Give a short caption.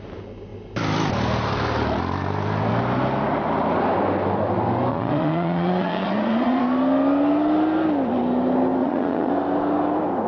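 Kawasaki ZX-12R inline-four sport bike accelerating hard away, its engine note rising steadily through a long pull.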